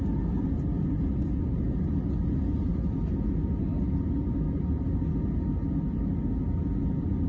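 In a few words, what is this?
jet engine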